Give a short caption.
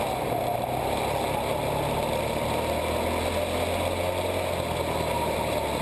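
Mini-dwarf race car's small engine running steadily under load, heard from a camera mounted on the car, its pitch rising and falling slightly as the throttle changes.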